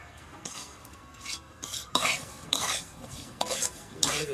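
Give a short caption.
A metal spatula scraping and stirring dry masala of crushed toast-biscuit crumbs and peanuts in an aluminium kadai, the filling stir-roasting until ready.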